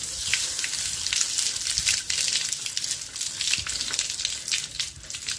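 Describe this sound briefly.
Water splashing and gushing from a gas geyser's hot-water pipe union as it is loosened with a pipe wrench, with scattered clicks of metal on the fitting.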